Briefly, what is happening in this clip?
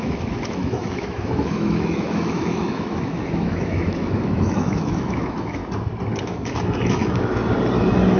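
City street noise heard from a bicycle.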